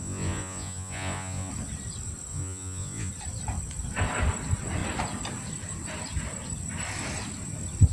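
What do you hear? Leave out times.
Steady high-pitched drone of insects.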